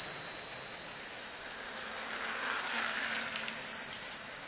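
Steady, high-pitched drone of tropical forest insects, holding one pitch without a break.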